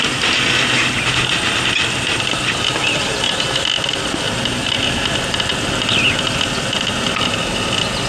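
Footsteps scuffing and crunching on dry, crumbly soil and loose grit as a person climbs down a steep eroded slope, in scattered light crunches. A steady high chirping runs underneath.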